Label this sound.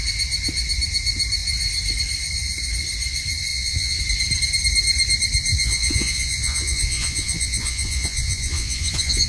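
cicada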